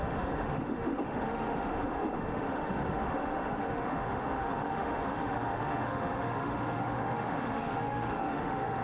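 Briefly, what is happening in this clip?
Tobu 30000 series electric train running, heard on board.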